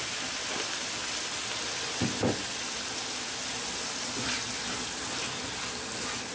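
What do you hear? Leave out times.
Chicken livers sizzling steadily in butter in a non-stick frying pan, stirred and turned with a silicone spatula.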